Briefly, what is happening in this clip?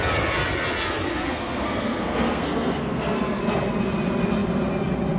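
Airbus jet airliner climbing out just after takeoff and passing overhead, its engines running at takeoff thrust.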